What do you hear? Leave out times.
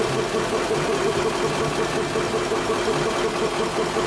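D301 diesel locomotive's engine idling with a steady, fast pulsing beat.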